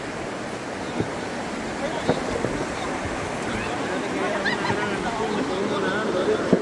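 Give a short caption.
River water rushing and splashing around people wading among stones, with voices calling in the background. Three sharp knocks cut through.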